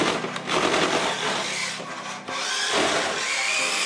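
Electric drive motor and gears of a 1/10-scale Radio Shack Acura RSX remote-control car running as it drives over a tile floor: a rough grinding rattle with a faint motor whine that rises in pitch near the end.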